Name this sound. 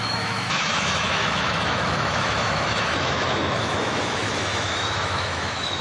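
military vehicle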